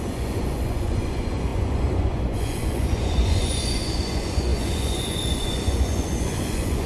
In mittlerer Höhe, auf dem denkmalgeschützten, heute aber stillgelegten und zum Spazierweg umgenutzten Bahnviadukt, kündigt sich der auf nächsthöhere Ebene vorbeifahrende Zug bereits von Ferne an: zuerst ein Grollen, dann ein Sirren, schliesslich sein ganzes Gewicht, das alles andere verdrängt. Obwohl der Ort beinahe menschenleer ist, projiziert sich allerlei Menschliches über die gegenüberliegende, nun funktionslos gewordene Brandschutzwand eines Wohnblocks zu dem erhabenen Ort.
Art and the City: Hans Josephsohn (Grosse Liegende, 1995-2001)
Zürich District, Switzerland